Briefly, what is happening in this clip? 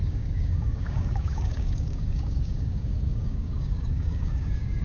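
Pond water trickling and splashing off a cast net as it is hauled up out of the water, with small scattered splashes over a steady low rumble.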